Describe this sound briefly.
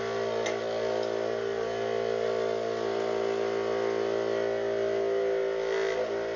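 Electric scroll saw running with a steady hum, its blade cutting through 5 mm plywood.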